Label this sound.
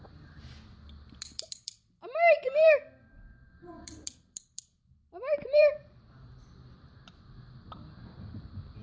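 dog call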